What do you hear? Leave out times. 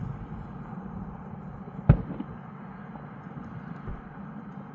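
Aerial firework shells bursting.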